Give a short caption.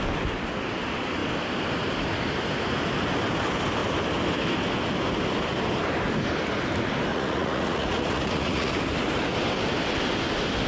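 Small ocean waves breaking and washing up a sandy beach, the surf swelling and easing.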